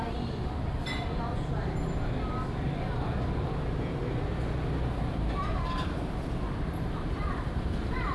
At the roadside, Sound from the Restaurant, Traffic Sound, Very hot weather